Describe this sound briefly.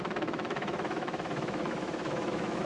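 Airbus NH90 TTH military helicopter flying low overhead with a water bucket slung beneath it.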